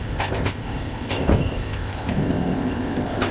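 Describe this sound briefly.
2021 Bobcat E35i mini excavator's diesel engine running while the boom, arm and swing are worked hydraulically. The engine note swells and eases repeatedly as the hydraulics take load, with a few sharp knocks.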